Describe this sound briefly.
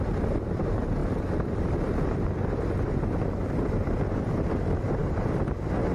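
Motorcycle being ridden at a steady cruise: wind buffeting the microphone over the engine's low, even drone.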